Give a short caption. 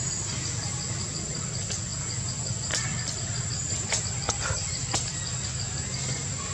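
Insects droning in one steady high tone, over a low, even background rumble.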